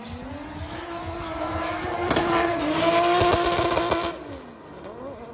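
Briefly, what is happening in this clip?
Turbocharged Toyota 2JZ inline-six in a drift BMW E36, its revs climbing and dropping again and again as the car slides, with the rear tyres squealing.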